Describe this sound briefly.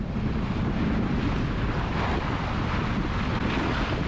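Strong wind buffeting the microphone aboard a sailing yacht, a steady loud rumble with the rush of wind and sea.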